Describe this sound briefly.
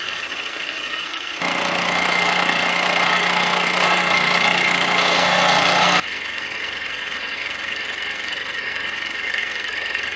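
Mini lathe running under power, turning a metal bar with a steady motor and gear whine and the sound of the cut.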